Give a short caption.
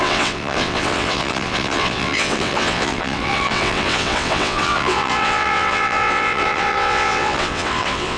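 Loaded freight cars rolling past at close range, their wheels clacking steadily over the rail joints.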